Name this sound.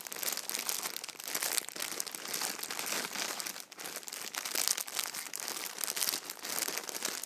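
packaging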